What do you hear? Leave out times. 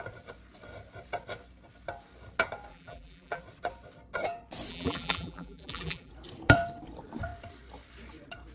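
Non-stick frying pan being handled and cleaned: scattered light clicks and knocks as it is wiped with a paper towel on the cooktop.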